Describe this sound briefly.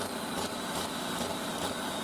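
The 466-cubic-inch diesel engine of the Oliver 2150 hot farm pulling tractor runs flat out under the load of the sled. Its pitch sags and recovers.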